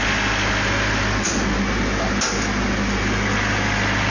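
A 22 kVA Able diesel generator's engine running at a steady speed, heard up close inside its open enclosure as a loud, even hum. Two brief clicks sound over it about a second and a half and two and a half seconds in.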